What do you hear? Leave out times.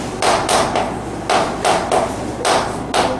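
Chalk on a blackboard.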